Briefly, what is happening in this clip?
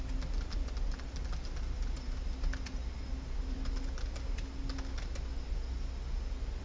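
Typing on a computer keyboard.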